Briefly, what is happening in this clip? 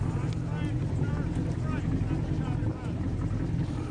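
A boat's engine running steadily with a low, even hum, with faint voices calling across the water.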